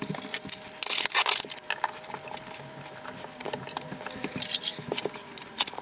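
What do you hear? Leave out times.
Glass subway tiles being handled and pressed into place on the wall: scattered light clicks and taps of glass against glass and plastic spacers, with a couple of short scrapes.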